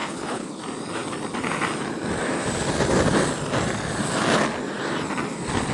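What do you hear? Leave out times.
Handheld kitchen blowtorch flame playing over the bottom of an upturned metal tart pan, heating it so the caramel lets go for unmoulding.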